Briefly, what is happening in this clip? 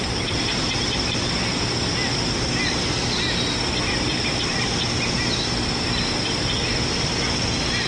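Steady high-pitched drone of an insect chorus in African bush.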